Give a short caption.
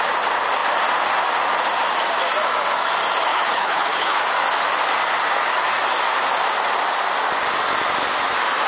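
Busy city street ambience: a steady wash of many voices talking at once mixed with traffic noise.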